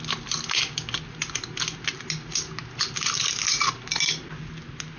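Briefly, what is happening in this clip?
A small plastic sachet of green glitter crinkling as it is handled and snipped open with scissors: scattered clicks and short crinkles.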